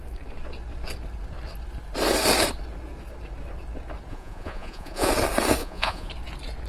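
A person slurping instant noodles: two long slurps about three seconds apart, with chewing and small mouth clicks between them.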